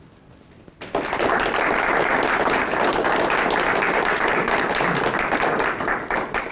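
A small audience applauding, starting about a second in and dying away near the end, then a sudden cut to dead silence.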